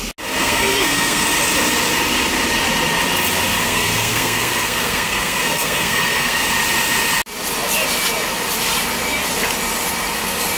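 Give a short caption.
Fire engines' diesel engines idling amid roadside traffic noise.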